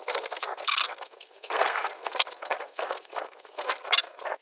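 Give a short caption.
A tarp flapping and rustling in gusty wind as it is pulled out over a ridgeline, in irregular bursts with high squeaky crackles.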